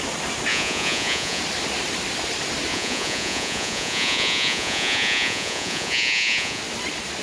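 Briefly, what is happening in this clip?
Cockatoos calling over the steady rush of a waterfall.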